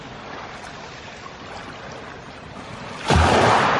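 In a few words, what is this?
waves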